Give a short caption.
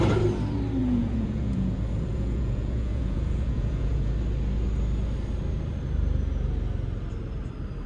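Turbocharged Toyota 2JZ-GE straight-six in a Lexus IS300 pulling on a chassis dyno, heard from inside the cabin. The revs climb in steps with a high whine rising above the engine.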